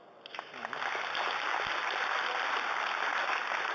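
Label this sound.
audience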